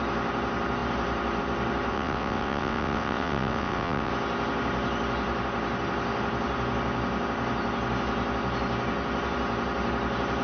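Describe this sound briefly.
Shrimp boat's engine running steadily, a constant deep drone with a steady hum over it.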